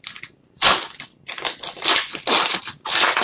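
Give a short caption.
Plastic wrapper of a hockey card pack being torn open and crinkled by hand, in a string of sharp crinkly rips.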